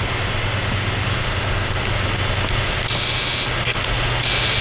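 Scattered faint ticks and clicks over a steady low hum, with two short spells of high hiss about three and four and a half seconds in: a desktop computer working while a program loads.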